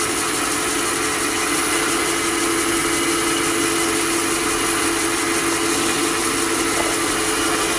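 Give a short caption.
Wood lathe running steadily at low speed: a constant motor hum with a few fixed tones, while a waxing cloth is held against the spinning yew vase.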